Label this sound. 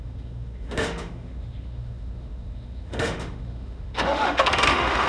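tractor engine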